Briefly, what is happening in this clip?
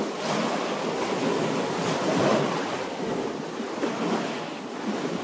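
Small sea waves washing in and out over a pebble shore.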